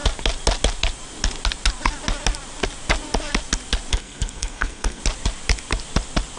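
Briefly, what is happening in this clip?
A hand patting and rubbing salt into raw mackerel tuna pieces on a wooden cutting board.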